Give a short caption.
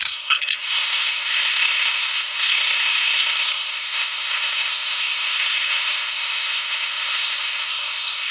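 Steel wool scrubbing a copper-clad circuit board, a steady scratchy hiss of the pad rubbing off leftover toner to bare the etched copper traces.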